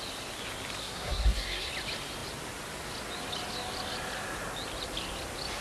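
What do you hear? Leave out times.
Outdoor ambience with small birds chirping on and off, over a light low rumble.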